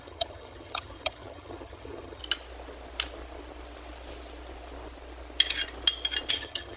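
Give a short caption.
Light metallic clicks and clinks of hand tools and fittings being handled and set on a workbench.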